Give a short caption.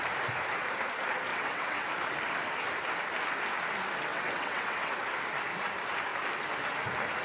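A concert hall audience applauding steadily after an orchestral performance.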